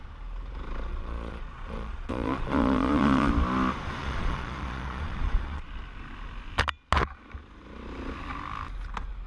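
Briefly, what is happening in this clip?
Dirt bike engine at race pace, heard from the rider's helmet, revving up and dropping back again and again as the rider rides and shifts.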